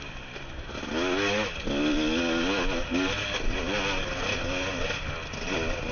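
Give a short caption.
Off-road dirt bike engine heard from the rider's helmet camera, revving up and falling back again and again as the rider works the throttle and gears along a trail.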